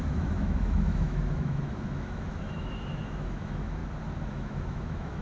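Low, steady mechanical rumble, like road traffic or an engine, louder in the first two seconds. About halfway through, a brief faint high squeak of a marker on a whiteboard.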